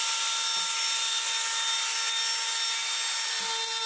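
Trim router with a 1/8-inch roundover bit running with a steady high whine, cutting a roundover along a plywood edge.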